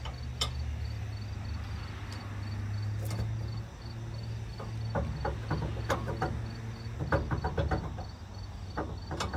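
Metal clinks and clicks of a trailer hitch ball mount being worked into a pickup truck's receiver: a couple of single clicks, then a quick run of clinks in the second half. Under it are a steady low hum and an evenly pulsing insect chirp.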